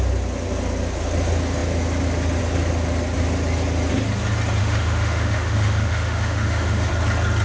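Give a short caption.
Ferrari engine through an Fi aftermarket exhaust with its valves open, running at a steady idle.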